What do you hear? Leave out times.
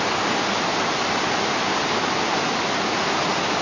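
Whitewater of a Colorado River rapid rushing, a loud, steady, unbroken noise.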